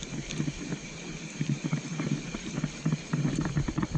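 Spinning reel being cranked to retrieve line with the rod bent under load, its handle and gears giving quick irregular clicks that come thicker after about a second and a half.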